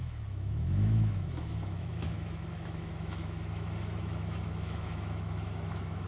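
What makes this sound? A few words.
car engine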